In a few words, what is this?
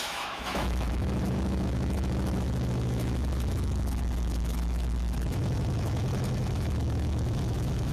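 motorcycle engine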